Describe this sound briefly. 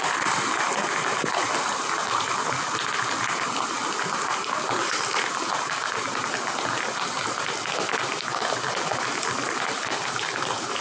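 River rapids rushing steadily.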